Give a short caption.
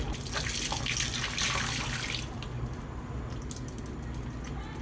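Tap water splashing into a laundry sink as a soapy sweatshirt-fleece cloth diaper insert is rinsed of anti-residue shampoo and squeezed out.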